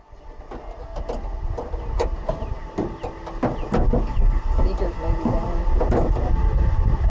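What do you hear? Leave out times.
Hand tools and metal fittings clicking and knocking as a man works with a wrench inside the open housing of an MEP-802A generator.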